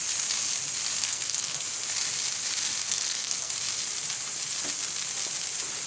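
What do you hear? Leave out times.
Greens sizzling in a frying pan over an open wood fire: a steady hiss with scattered small crackles.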